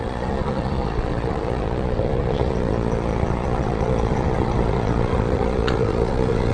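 Rusi B-Max 175 scooter's engine running steadily at low revs, heard from the rider's seat, with one sharp click about six seconds in.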